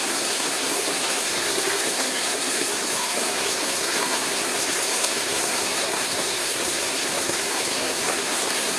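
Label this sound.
waterfall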